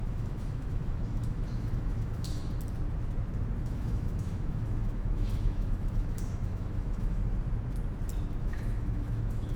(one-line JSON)
{"title": "Punto Franco Nord, house, Trieste, Italy - somewhere inside, drops", "date": "2013-09-11 16:11:00", "latitude": "45.67", "longitude": "13.76", "altitude": "3", "timezone": "Europe/Rome"}